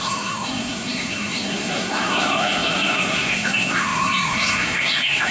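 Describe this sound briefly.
Several wild forest birds calling.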